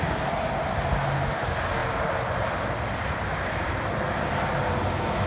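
Steady highway traffic noise: a stream of cars and trucks passing below, their tyres hissing on the pavement, with no single event standing out.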